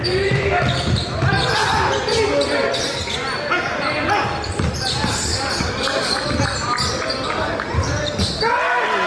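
Basketball dribbled on a hardwood court, repeated thumps, with many short sneaker squeaks and voices from players and spectators in the gym.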